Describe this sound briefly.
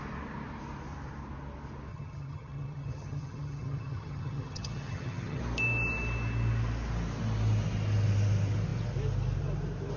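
Street traffic noise, with a city bus passing close by.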